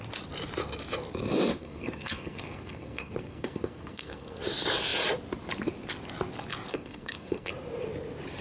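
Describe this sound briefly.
Close-miked chewing and biting of roast chicken, with many sharp, wet mouth clicks and smacks and a few longer noisy mouth sounds.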